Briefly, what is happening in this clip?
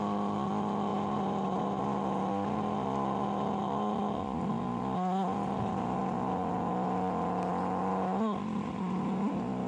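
A person toning: one long, steady, low hummed note with rich overtones, held without a change of pitch apart from small wavers.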